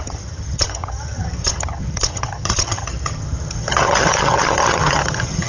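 Paintball marker firing single shots: five sharp cracks at uneven intervals over the first three seconds. About four seconds in comes a second-long burst of noise.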